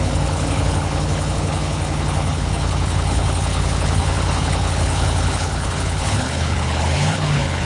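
GMC Sierra AT4's 6.2-liter V8 idling just after a cold start, heard at the stock exhaust outlet, a muffled sound like a four-banger. It runs steadily, then its pitch wavers up and down a few times over the last few seconds.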